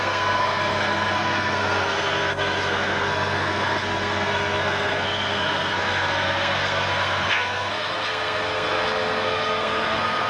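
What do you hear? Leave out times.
Heavy log truck's diesel engine running steadily to power its hydraulic grapple crane while logs are lifted and swung, its note shifting several times as the crane is worked.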